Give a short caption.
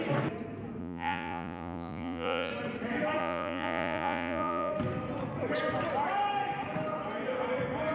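Basketball being dribbled and bouncing on a hardwood gym floor amid players' and coaches' voices, all echoing in a large hall.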